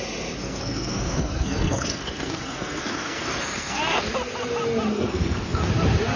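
Small model jet turbine (a size-60 RC turbine of about 13 lb thrust) running with a very high-pitched whine. The pitch climbs about two seconds in, holds, and starts to drop right at the end.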